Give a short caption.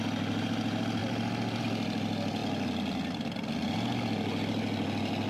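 Engine running steadily: a low, even drone of several fixed tones.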